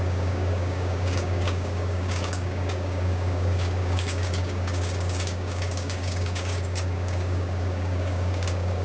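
Steady low hum of a rolled ice cream machine's refrigerated cold plate running, with scattered small clicks and crackles between about a half and eight and a half seconds in.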